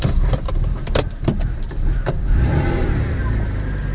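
1987 Acura Legend's 2.5-litre V6 idling with a steady low rumble. Several sharp clicks and knocks come in the first couple of seconds, then about halfway in the engine note shifts and settles into a steady hum.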